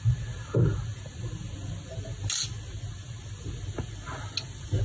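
Smartphone camera shutter sound from a OnePlus 8T's speaker as a photo is taken: a single sharp click about two and a half seconds in. Faint taps from handling the phone come before and after it.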